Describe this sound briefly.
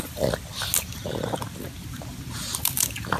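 Boston Terrier puppy biting and chewing on a stick of bamboo.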